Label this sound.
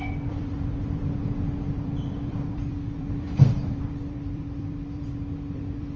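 train doors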